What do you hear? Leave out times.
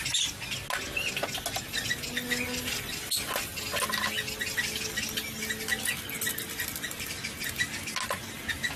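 Scattered light knocks and clicks of wooden pieces and tools being handled and set down on a wooden workbench while a board is positioned on a jig.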